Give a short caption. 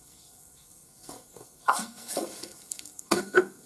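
Scattered metallic clinks and knocks from hands and tools working on a Yanmar diesel walking tractor's engine.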